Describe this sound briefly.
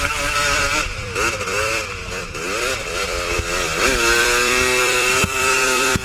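Honda TRX250R quad's two-stroke single-cylinder engine revving up and down while it is ridden through soft sand.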